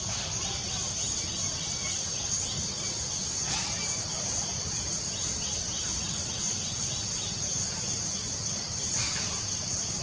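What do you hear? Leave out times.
Steady high-pitched insect chorus in forest, over a low background rumble.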